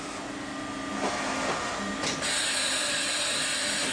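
Heckler & Koch BA 40 vertical machining center running through a tool change: a steady machine hum, a click about two seconds in, then a loud hiss that cuts off suddenly at the end.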